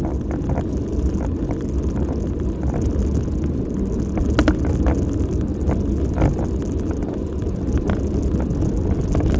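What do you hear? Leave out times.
Steady rush of wind on the microphone and tyre noise from a bicycle rolling along a rough lane, with frequent small clicks and rattles as the bike jolts over the surface.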